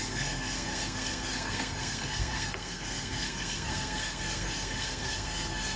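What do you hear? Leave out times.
Aillio Bullet R1 V2 coffee roaster running mid-roast: beans tumbling in its rotating drum over the steady hum of the fan, with an even, regular pulse.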